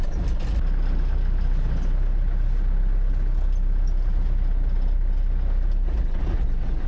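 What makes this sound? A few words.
truck engine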